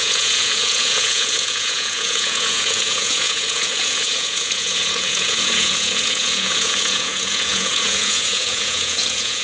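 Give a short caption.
Raw pork pieces sizzling steadily as they fry in hot oil in an open pressure cooker, with more spoonfuls of meat added into the oil.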